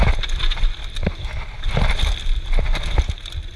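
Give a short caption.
Mountain bike descending a rough dirt trail at speed: wind buffeting the camera microphone.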